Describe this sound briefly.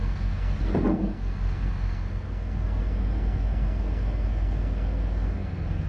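Heavy diesel engine idling steadily at a low, even pitch.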